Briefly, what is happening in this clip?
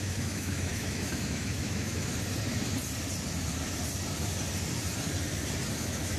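Florida East Coast Railway freight train rolling past at speed: a steady, loud rumble of loaded hopper cars' steel wheels running on the rails.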